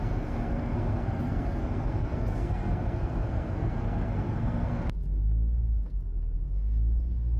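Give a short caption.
Vehicle noise at a ferry terminal.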